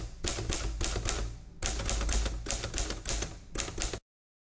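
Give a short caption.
Typewriter keys clacking in a quick, uneven run of about sixteen strokes.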